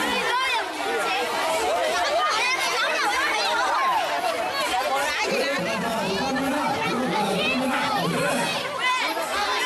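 A crowd of schoolchildren and adults chattering and calling out, many voices overlapping. Lower adult voices come to the fore in the second half.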